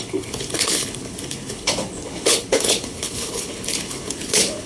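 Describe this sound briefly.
Cutter knife slicing and tearing open a tightly taped cardboard parcel: crinkling of tape and cardboard with about five sharp rips.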